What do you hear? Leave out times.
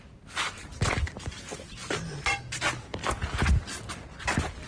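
Sandalled footsteps shuffling on a stone-tiled floor, with scattered taps and knocks from walking sticks on the tile.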